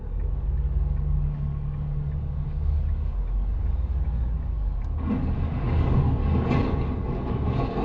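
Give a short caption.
Low rumble of a heavy multi-axle military truck's engine.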